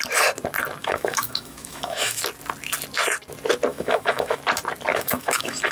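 Close-miked biting and chewing of pizza: a dense, irregular run of crackles and clicks from the mouth.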